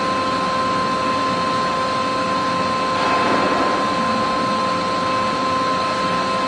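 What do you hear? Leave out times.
Okamoto IGM-15NC CNC internal grinder running.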